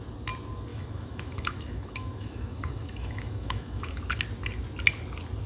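Wooden stick stirring water and shaving cream in a glass bowl: scattered small clicks and soft squishes over a low steady rumble.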